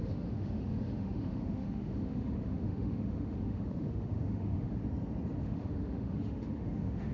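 Airliner cabin noise during the descent to land: a steady, deep drone of engines and airflow heard from a passenger seat, even throughout.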